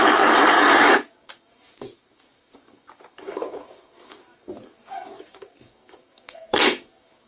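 Mini electric sewing machine running steadily as it stitches cotton jersey, then stopping abruptly about a second in. After that there is faint rustling of fabric being handled and one sharp knock near the end.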